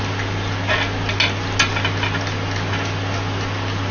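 A few light clicks and taps of screws and a printed plastic part being handled and fitted against a 3D printer's metal frame, clustered in the first two seconds, over a steady low hum.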